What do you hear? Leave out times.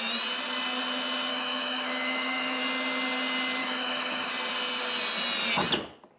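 Ridgid cordless drill boring through an aluminum boat gunwale.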